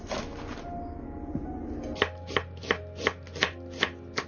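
Kitchen knife slicing onion into strips on a wooden cutting board, sharp even cuts about three a second starting about two seconds in.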